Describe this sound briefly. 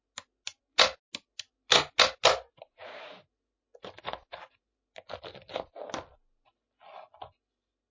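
Small neodymium magnetic balls clicking sharply as they snap together, in quick irregular runs of clicks, with a few short stretches of softer grainy rattle between them.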